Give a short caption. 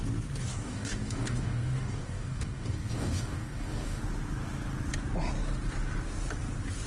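Yamaha motocross bike's engine running at low revs.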